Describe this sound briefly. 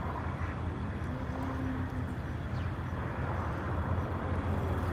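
Steady outdoor background rumble, with faint scattered chirps and light ticks from small birds feeding on seed on concrete.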